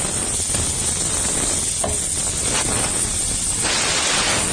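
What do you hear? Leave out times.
Air hissing steadily out of punctured truck tyres, a loud high-pitched hiss, with scattered short knocks from the knife and hands at the wheels.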